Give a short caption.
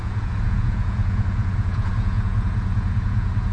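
Vehicle engine running with a low, steady rumble as it rolls slowly, heard from inside the vehicle.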